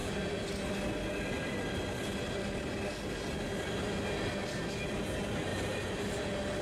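Empty coal gondolas of a freight train rolling past: a steady rumble of steel wheels on the rails.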